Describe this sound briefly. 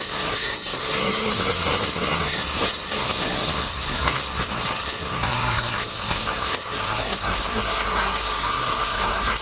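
John Deere 544J wheel loader's diesel engine working hard.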